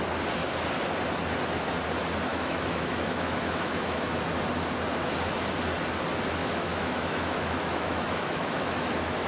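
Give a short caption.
Steady, loud roar of a lignite power plant's running machinery and ventilation, with a low electrical hum beneath it and no change in level.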